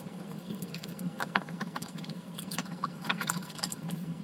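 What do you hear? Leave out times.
Close-miked chewing of soft chocolate mousse cake and chocolate-coated sweets: faint, frequent wet mouth clicks and smacks. A low steady hum runs underneath.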